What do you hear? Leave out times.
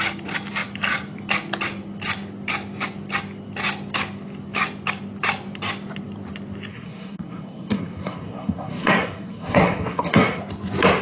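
A cleaver slicing carrot and lotus root on a wooden chopping board.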